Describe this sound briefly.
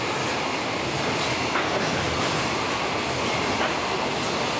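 Freight train passing through at speed.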